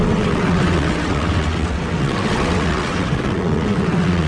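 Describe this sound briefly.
A pickup truck's engine revving up and down a few times while its driven rear wheels spin on a slippery skid pan, with a steady hiss of spinning tyres. The wheels cannot grip: the truck is too light for traction.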